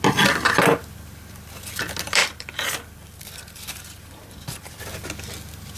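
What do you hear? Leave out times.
Fabric scissors snipping through gold metallic ribbon: a few sharp snips and clicks spread out.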